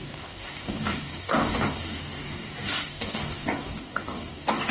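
Wooden spatula stirring and scraping chicken pieces in thick masala around a stainless steel pot, with a light sizzle of the frying masala underneath. A few sharper scrapes stand out, the loudest about one and a half seconds in.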